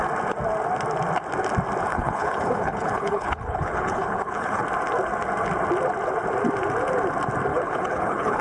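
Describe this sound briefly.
Steady underwater hum and hiss picked up by a submerged camera. A few short, muffled vocal squeals from a snorkeler through the snorkel break in.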